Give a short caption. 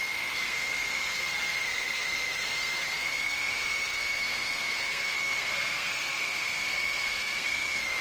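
Motors and 2-inch propellers of a GEPRC Cygnet FPV quadcopter in flight, a steady high-pitched whine whose pitch wavers slightly with throttle changes.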